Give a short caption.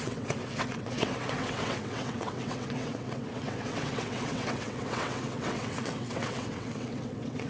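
Ripstop nylon daypack fabric rustling and crinkling as it is handled and stuffed into its own pocket, with many small crackles throughout.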